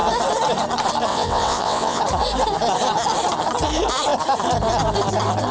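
Several young male voices laughing together without a break.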